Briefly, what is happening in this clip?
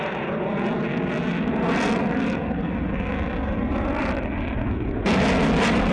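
F-22 Raptor fighter jet in flight.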